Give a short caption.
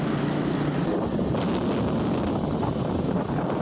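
Motor scooter engines and road noise heard from a moving motorbike, with wind on the microphone.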